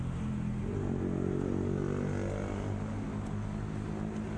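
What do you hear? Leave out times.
An engine running steadily.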